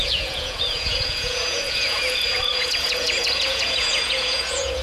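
Small birds chirping and singing over and over, over a steady low hum and a thin, high steady whine.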